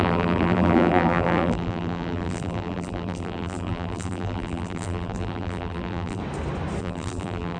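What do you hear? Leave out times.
Aircraft engine rumble heard from the ground.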